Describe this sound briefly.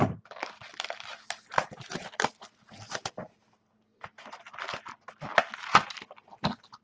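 Plastic wrapping and packaging on a box of football trading cards being torn open and crinkled by hand, in irregular crackling bursts with short pauses between them.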